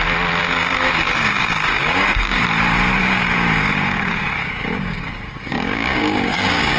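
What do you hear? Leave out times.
Motocross bike engine revving hard and falling away again and again as the throttle is opened and rolled off through jumps and turns, with a few brief dips where the throttle is chopped. A steady rush of wind noise on the helmet-mounted microphone runs under it.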